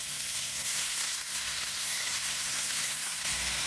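Chopped amaranth greens (data shak) and their stalks frying in hot mustard oil in a kadai: a steady sizzle.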